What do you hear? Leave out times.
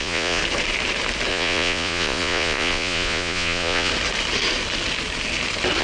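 Mountain bike tyres rolling over a stony dirt track: a steady crackle of small stones and grit under the wheels.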